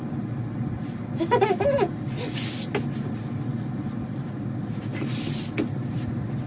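Fabric quilt blocks being brushed and pressed onto a design wall: two short rustling swishes, about two and five seconds in, over a steady low room hum. A brief wavering vocal sound, like a hum, comes just after a second in.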